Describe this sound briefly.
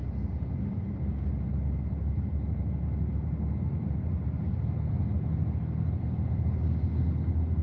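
Intercity bus engine and road noise heard inside the passenger cabin while under way: a steady low rumble with a faint engine hum that drifts slightly in pitch.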